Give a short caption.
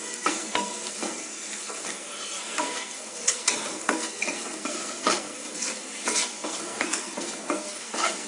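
Sliced onions and spices frying in oil in a kadai with a steady sizzle, while a spatula stirs them with frequent, irregular clicks and scrapes against the pan.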